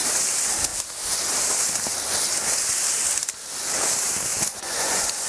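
Winter wheat stalks and ears rustling and crackling as someone wades through the standing crop, with the plants brushing close against the microphone. The rustle is continuous, with brief lulls about a second in and again past the middle.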